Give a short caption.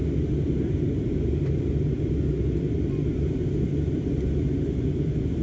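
Steady low rumble of a jet airliner's cabin in flight: engine and airflow noise heard from inside, at a window seat.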